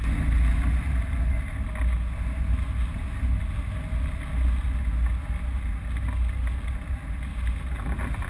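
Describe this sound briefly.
Wind buffeting the microphone of a camera mounted on a hang glider's wing in flight: a steady, loud, low rumble of rushing air.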